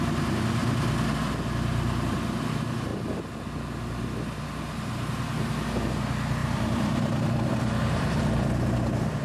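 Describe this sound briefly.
Motorboat engine running steadily under way, a low drone under the rushing of wind and churning wake water.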